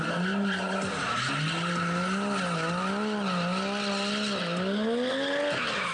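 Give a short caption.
A car engine revving up and down again and again while its tyres squeal through long slides, the sound of a car being drifted in controlled skids.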